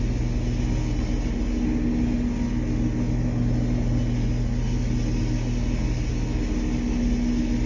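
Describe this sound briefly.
Electric motors of an Auxx-Lift ceiling storage lift running steadily as the platform lowers all the way down, a steady hum.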